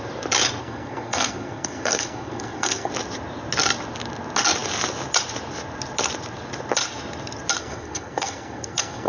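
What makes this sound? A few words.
clicks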